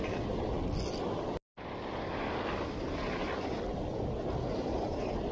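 Wind buffeting the microphone over the steady wash of breaking surf and foam, with a brief total dropout a little under two seconds in.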